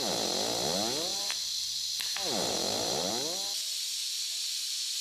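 TIG arc from an EWM Tetrix XQ 230 welder making spotArc spot welds on thin stainless plate: twice a whine sweeps down and back up in pitch as the current ramps, with sharp clicks between the spots, over a steady hiss. The whine stops near the end and only the hiss carries on.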